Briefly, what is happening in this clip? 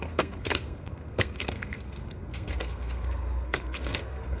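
A hand tool chipping and prying rotted heartwood out of the centre of a log: scattered sharp knocks and crackles at irregular intervals, over a low steady background hum.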